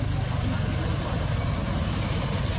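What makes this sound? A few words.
vehicle engine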